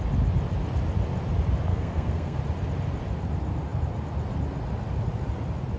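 Wind buffeting the phone's microphone with an uneven low rumble, over a steady rush of sea surf.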